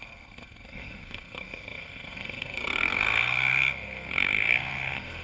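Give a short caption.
KTM 990 Adventure's V-twin engine running under way on dirt, quiet for most of the stretch.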